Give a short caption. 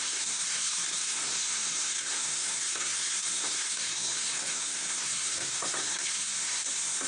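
Onions frying in hot oil in a pan: a steady sizzle.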